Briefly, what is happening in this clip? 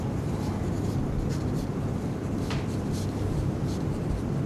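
Pencil scratching on paper as notes are written, in faint, irregular strokes over a steady low hum.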